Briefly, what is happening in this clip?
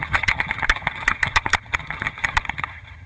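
Rapid, continuous clattering of a loosely mounted GoPro camera knocking in its harness mount on a moving whippet's back, over a steady rushing noise.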